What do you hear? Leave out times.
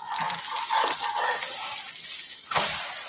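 Metal spatula clicking against a frying pan as an egg omelette is turned over.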